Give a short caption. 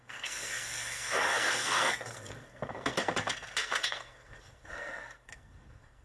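Pressure washer jet spraying in short bursts.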